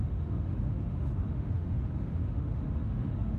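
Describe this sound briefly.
Shanghai Maglev train running at speed, heard from inside the passenger cabin as a loud, steady low rumble.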